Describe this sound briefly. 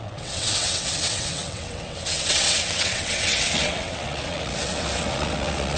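Plastic grocery bags rustling and crinkling as they are lifted from a shopping cart and set into a car's cargo area, with a few knocks.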